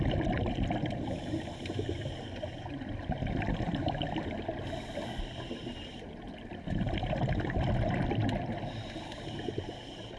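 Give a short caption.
Scuba exhalation bubbles heard through an underwater camera housing.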